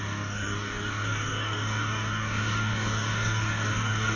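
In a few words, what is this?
jet ski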